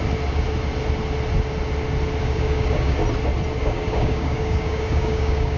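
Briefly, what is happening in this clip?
Diesel engine of a John Deere compact cab tractor with front loader, running steadily as the tractor drives: an even low drone with a steady tone over it.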